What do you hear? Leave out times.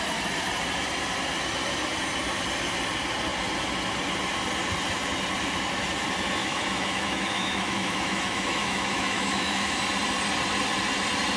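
DRF air-rescue helicopter's turbine engines running on the ground with the main rotor turning: a steady turbine whine and rotor noise. A high whine slowly rises in pitch and the sound grows slightly louder as it spools up for take-off.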